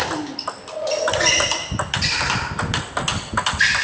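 Table tennis rally: a series of sharp clicks as the ball is struck by the paddles and bounces on the table.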